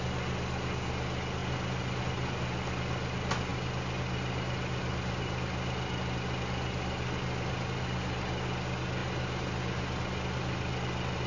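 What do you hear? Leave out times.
Engine idling steadily, a constant low hum.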